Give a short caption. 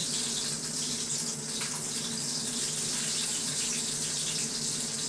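Steady rushing noise with a low, even hum underneath, unchanging throughout.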